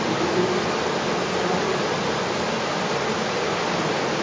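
Steady, even rushing of running water with no distinct events.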